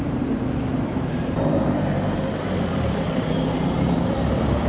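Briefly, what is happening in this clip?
City bus engine running and pulling away across a bus station, its pitch rising and falling as it accelerates.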